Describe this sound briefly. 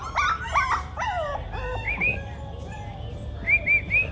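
American bully puppy yipping and whimpering during play. Its short high-pitched yips come in quick groups of two or three, several times over.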